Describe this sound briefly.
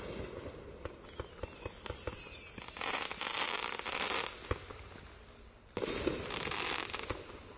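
Aerial fireworks bursting one after another.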